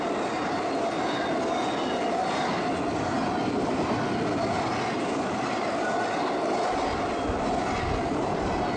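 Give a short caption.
Diesel freight locomotive's air horn sounding for a grade crossing as it approaches: a long blast, a short one and a long one.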